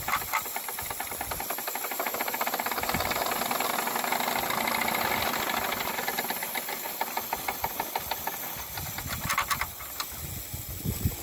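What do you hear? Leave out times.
Wilesco D21 model steam engine running.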